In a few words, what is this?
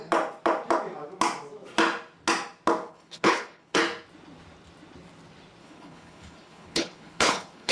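hammer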